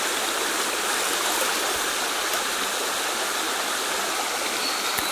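Steady rushing of flowing stream water, an even, unbroken wash of noise.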